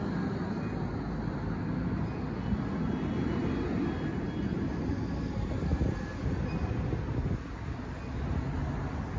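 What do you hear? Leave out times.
Fire engine responding.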